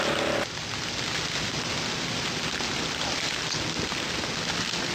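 Rain drumming on a car's roof and windows, cut off abruptly less than a second in. Then a quiet outdoor hush with sparse crackles and rustles of footsteps pushing through tall dry grass.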